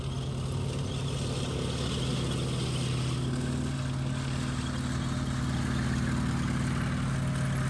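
Sherman tank's radial engine running steadily as the tank drives past, its low hum growing louder as it comes close.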